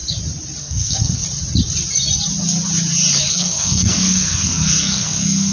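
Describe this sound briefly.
Dwarf elephant grass (odot) leaves rustling as the stalks are cut and gathered by hand, with scattered low bumps and a few faint bird chirps over a steady high hiss.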